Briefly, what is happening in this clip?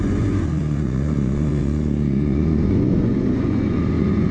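Snowbike engine (a dirt bike fitted with a snow track kit) running under load while riding through snow, its revs rising and falling continually.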